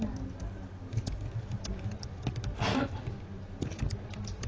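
Typing on a computer keyboard: a run of quick key clicks. A short, louder noise breaks in a little before three seconds in.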